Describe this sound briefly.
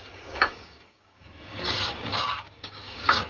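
Steel spoon scraping ground masala off a stone grinding slab (sil), in a few faint rasping strokes with sharp clicks of metal on stone.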